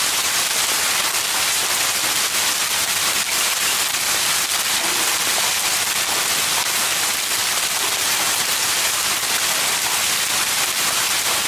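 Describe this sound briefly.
Soft rain ambience.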